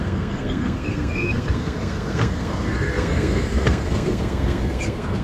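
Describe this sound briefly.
Children's amusement-ride train on its small track, a steady low rumble, with a few faint high chirps over it.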